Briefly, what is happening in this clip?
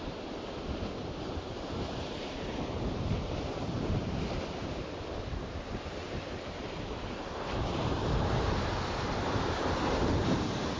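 Sea waves breaking and washing over the boulders of a rock jetty, with wind buffeting the microphone.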